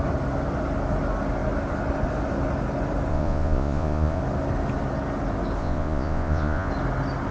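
Steady low mechanical drone with a constant hum in it, over an uneven low rumble. A few faint high chirps come in over the last few seconds.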